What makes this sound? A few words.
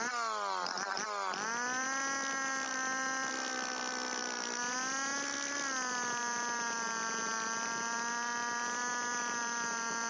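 chainsaw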